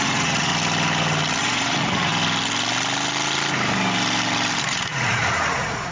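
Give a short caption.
Chevy 305 small-block V8 of an old front-end loader running just after a cold start in freezing weather, following months of sitting. Its revs rise and fall several times.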